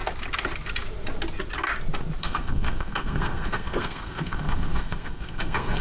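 Light, irregular metallic clicks and taps of throttle body bolts and their captive washers being threaded in by hand, with one sharper click about two seconds in.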